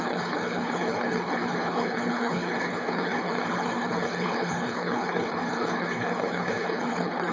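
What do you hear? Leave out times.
Steady machine hum with a low drone, unchanging throughout.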